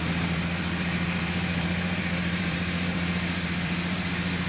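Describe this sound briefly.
Large sawmill band saw running steadily, its blade ripping lengthwise through a big dried tamarind log: a constant low machine hum under the hiss of the cut.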